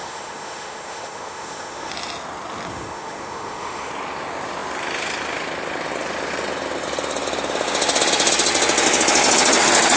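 Rotax 125cc two-stroke kart engine running at speed, faint and distant at first, then growing much louder and closer over the last few seconds as the kart approaches, with a rapid, even pulsing.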